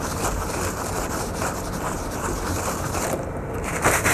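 A paper towel rubbed back and forth over a metal plate on a circuit board, a steady scrubbing rustle. Near the end comes a short, louder rustle as the towel is lifted and handled.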